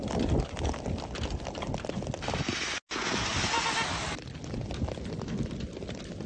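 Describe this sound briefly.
Desert rainstorm: wind buffeting the microphone while rain and hail pelt down in a dense patter of hits.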